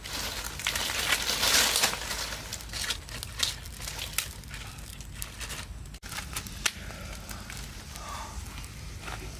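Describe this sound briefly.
Dry sticks and leaf litter rustling and snapping as they are handled and fed into a small wood campfire, with scattered sharp crackles.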